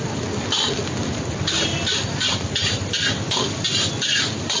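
Flat metal spatula scraping and tossing rice against a large black wok, a quick stroke every half second or so, over a steady hiss of frying and the burner.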